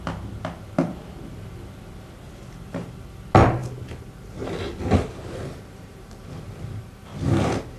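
Handling an OnePlus 11R phone box and its packaging: a few light clicks and taps, one sharp knock a little under three and a half seconds in, then short stretches of rustling and sliding.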